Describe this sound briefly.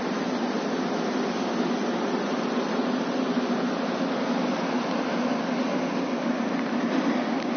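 Steady mechanical drone of machinery aboard a jack-up barge.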